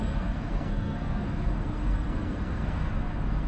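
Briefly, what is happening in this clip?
Steady traffic and road noise of a car driving through city streets.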